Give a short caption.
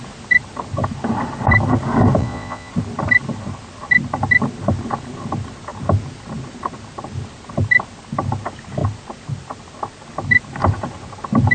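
Irregular small knocks and clicks on a kayak as fishing hook and line are handled, with water lapping against the hull.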